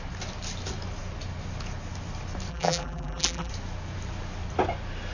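Small clicks and taps of hand-held sculpting tools being handled and set down on a worktable, with three sharper knocks about two and a half, three and four and a half seconds in, over a steady low hum.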